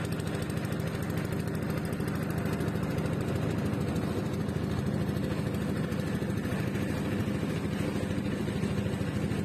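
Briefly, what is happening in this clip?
Boat engine running steadily under way, with a rapid knocking beat and a constant low hum that does not change.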